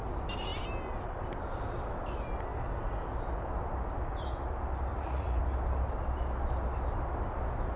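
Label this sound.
animal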